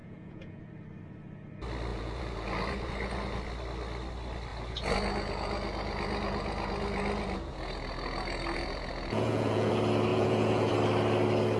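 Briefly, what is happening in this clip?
Tractor engine running under load while a bale processor shreds a bale and blows bedding into a barn.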